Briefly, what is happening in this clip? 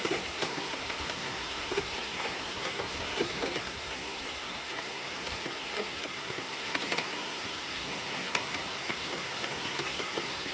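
Steady rain falling, with many close drops ticking irregularly on a hard surface. No thunder is heard.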